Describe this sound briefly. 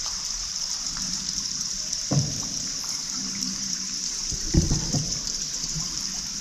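Ambience inside a limestone river cave: water dripping and trickling under a steady high-pitched chirring of insects.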